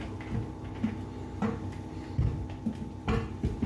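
Metal beaters of a hand mixer knocking and scraping against a glass mixing bowl as flour is stirred into cake batter by hand, with a few sharp clinks, the loudest about two seconds in. A faint steady hum runs underneath.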